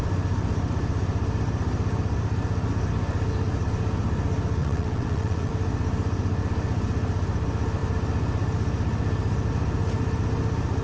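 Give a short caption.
A V/Line A class locomotive's EMD diesel engine running steadily, heard from inside the cab as a constant low drone that holds the same pitch throughout.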